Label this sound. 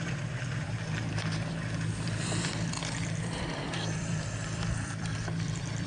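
boat motor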